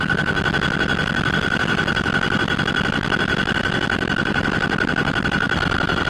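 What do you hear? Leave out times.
Cockpit noise of a CH-47 Chinook tandem-rotor helicopter in flight: a steady high whine over a constant rushing engine and rotor noise, unchanging throughout.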